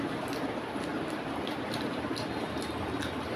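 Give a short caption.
Close-miked eating by hand.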